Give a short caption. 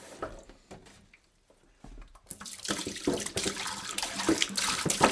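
Water poured from a jug in several pours.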